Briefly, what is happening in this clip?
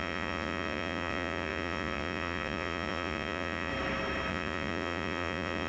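A steady hum with several steady high tones over a constant noise bed, unchanging throughout. No firework bangs are heard.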